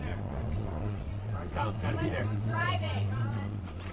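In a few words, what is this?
crowd voices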